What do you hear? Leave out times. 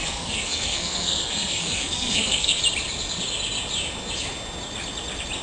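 Springtime forest birdsong: many small songbirds singing and calling at once, a dense chorus of high chirps and trills over faint steady background noise.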